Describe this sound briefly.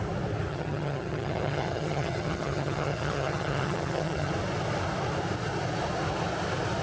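Ocean surf: a steady rushing of waves breaking on the shore.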